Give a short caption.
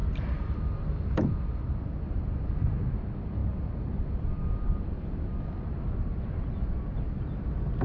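Steady low rumble of wind on the microphone and water moving around a kayak, with scattered sharp clicks and knocks of fishing gear being handled on the deck.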